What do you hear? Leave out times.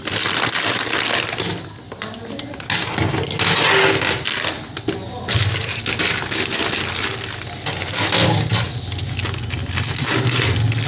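Plastic packaging bags crinkling and rustling as hands unwrap and crumple them, in irregular crackling bursts that come and go.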